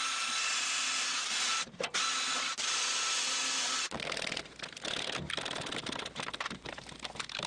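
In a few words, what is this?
drill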